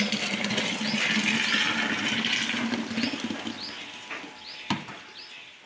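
Fresh milk poured from a steel pail into a plastic pot, a steady splashing pour that fades as the stream thins. Two sharp knocks near the end.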